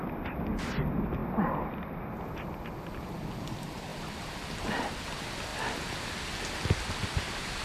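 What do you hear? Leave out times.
Steady rain falling on a muddy wallow and on the microphone.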